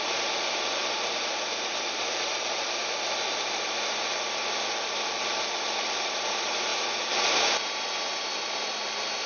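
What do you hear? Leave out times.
A 4x24-inch belt sander with a 120-grit aluminum oxide belt running steadily while an old, pitted steel chisel is held flat on the belt and ground, with a faint whine over the grinding hiss.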